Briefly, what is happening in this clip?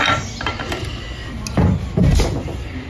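Steel combination wrench clinking and knocking against the brass outlet fitting and aluminium head of a pressure-washer pump as the fitting is loosened and unscrewed: a string of irregular metallic clinks.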